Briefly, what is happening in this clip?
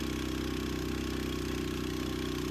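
Motorcycle engine running steadily while riding.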